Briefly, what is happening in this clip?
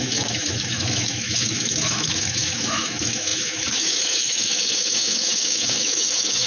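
Kitchen faucet running a steady stream of water into the sink, splashing over food held under it by hand.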